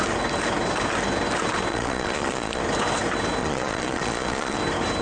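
Karba 14-metre folding boom platform running: a steady motor and hydraulic noise, a thin unbroken high-pitched tone and a few light clicks.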